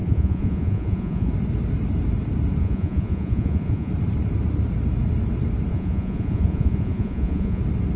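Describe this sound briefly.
Boeing 737 cabin noise: a steady, loud low rumble of engines and rushing air heard from inside the cabin, with a faint steady hum over it.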